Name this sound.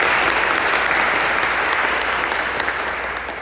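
applause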